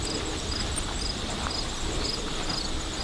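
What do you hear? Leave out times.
Footsteps crunching on a dry woodland trail.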